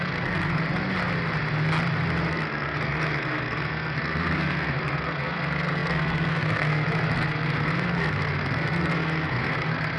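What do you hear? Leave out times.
Dromida Ominus FPV quadcopter's four small electric motors and propellers buzzing steadily, close to the onboard camera's microphone, the pitch wavering as the throttle changes.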